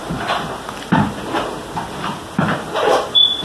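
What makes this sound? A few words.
footsteps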